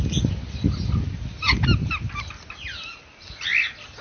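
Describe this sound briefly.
Parakeets chattering: many short squawks and chirps all through, with low rumbling noise coming and going now and then.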